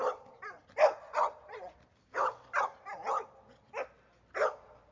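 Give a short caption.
Mixed-breed dog (mutt) barking repeatedly, in quick runs of two to four barks with short pauses between the runs.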